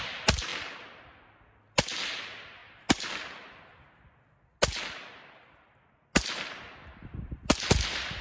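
Bullpup rifle firing eight single shots at an uneven pace, one to two seconds apart, each trailing off in a long echo; the last two come in quick succession near the end.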